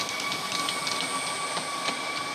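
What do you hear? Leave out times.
Brawa Twindexx model double-deck electric train running past with its factory-fitted DCC sound: a quiet, steady high whine with frequent light ticks from the wheels on the track.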